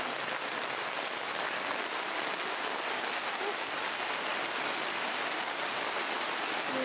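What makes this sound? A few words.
rain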